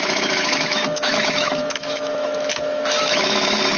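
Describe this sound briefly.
Cobra Class 4 leather sewing machine stitching through heavy leather, running in long stretches with its motor pitch rising and falling.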